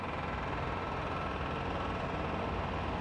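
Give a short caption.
Large semi truck's diesel engine idling steadily close by, a continuous even low pulse.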